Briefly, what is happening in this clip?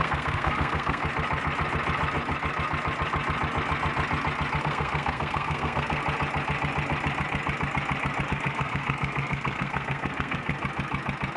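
Stationary diesel engine running with a fast, even exhaust beat.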